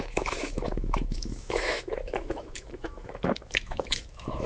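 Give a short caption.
Close-miked eating of a large meat-stuffed sausage: biting into it and chewing with mouth open, giving a steady run of sharp clicks and wet smacking sounds.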